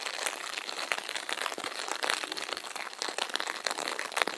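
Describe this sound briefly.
Brown bear cropping and chewing wet grass.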